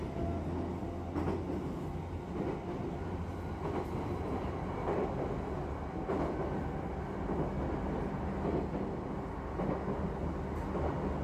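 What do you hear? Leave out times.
Running sound inside a JR East E233 series 2000-subseries electric commuter train travelling between stations.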